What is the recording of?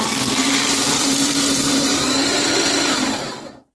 Sound effects > Objects / House appliances
MACHOffc-Samsung Galaxy Smartphone, CU Paper Shredder, Start, Shred Paper, Stop Nicholas Judy TDC
A Fellowes paper shredder starting, shredding paper and stopping.
paper, paper-shredder, Phone-recording, shred, start, stop